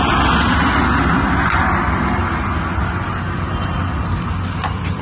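Road traffic noise that slowly fades away, with two sharp clicks about three seconds apart.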